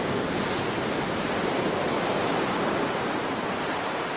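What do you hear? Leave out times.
Ocean surf washing up a sandy beach.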